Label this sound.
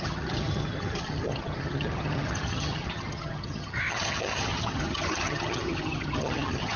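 water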